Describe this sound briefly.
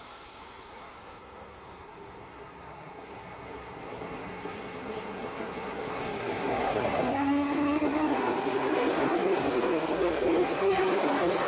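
JR 201 series electric train heard from inside a motor car.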